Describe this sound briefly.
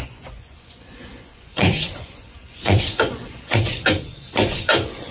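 Knife chopping through a bowfin fillet onto a cutting board: a run of about ten short, uneven knocks as the meat is cut into nuggets.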